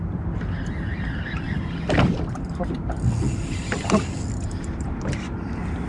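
Boat's outboard motor running low and steady while trolling, with a few sharp knocks on top.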